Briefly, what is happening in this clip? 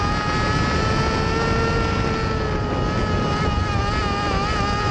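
A mini sprint race car's engine running hard at high revs, heard from inside the car.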